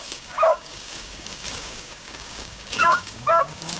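Beagle hound baying on a rabbit hunt in short, repeated barks: two near the start, then three in a row from about two and a half seconds in. A fainter, lower drawn-out tone rises underneath near the end.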